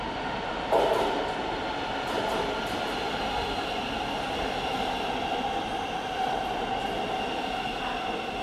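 Thameslink Class 700 electric multiple unit rolling into the platform and along it, a steady rumble with several whining tones from its traction equipment that sag slightly in pitch as it slows. A sudden loud burst comes about half a second in.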